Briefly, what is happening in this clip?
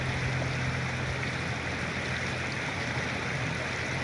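Shallow creek water rippling and rushing over a rock ledge, a steady wash of water noise.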